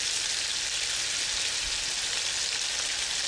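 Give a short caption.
Raw bacon strips frying on a hot Blackstone flat-top griddle: a steady sizzle with an occasional crackle.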